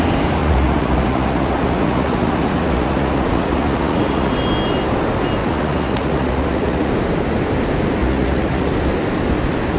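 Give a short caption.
Mountain river rapids rushing over rocks far below, a steady even roar of white water.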